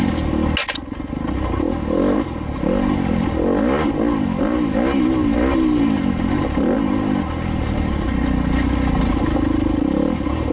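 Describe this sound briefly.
Enduro motorcycle ridden hard, its engine revving up and down with constant throttle changes.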